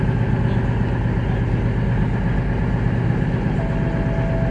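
Class 221 Super Voyager diesel multiple unit standing at the platform with its underfloor diesel engines idling: a steady low rumble. Near the end comes a brief two-note tone that falls in pitch.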